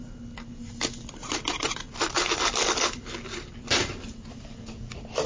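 Plastic crinkling and scraping as baking soda is spooned with a plastic spoon from a zip-top bag into a plastic water bottle. There is a dense run of sharp rustles in the middle and a few separate clicks.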